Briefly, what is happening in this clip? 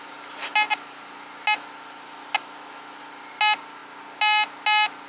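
Fisher metal detector giving short target beeps as its search coil is swept over a freshly dug hole, signalling buried metal still in the ground. A few scattered beeps come first.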